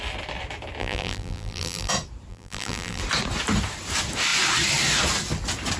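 A sharp click about two seconds in, then a few light knocks. After that comes a long rustling swish as a large thin white sheet is shaken out and lowered over a wet painting, loudest near the end.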